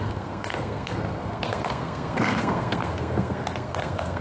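Ambient sound of baseball fielding practice: scattered sharp pops and knocks at an irregular spacing, typical of balls smacking into leather gloves and off bats, with a louder brief noise about halfway.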